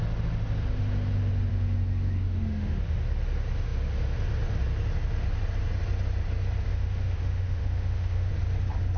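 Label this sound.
aircraft engine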